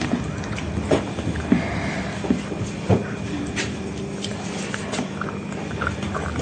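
A person chewing and eating by hand: soft mouth and chewing sounds with scattered small clicks and taps, over a faint steady hum.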